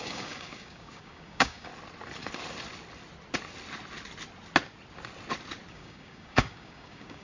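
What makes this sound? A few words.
hoe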